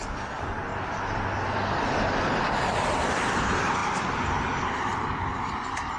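A car driving past on the street beside the sidewalk, its tyre and engine noise swelling to a peak about two and a half seconds in and then fading away.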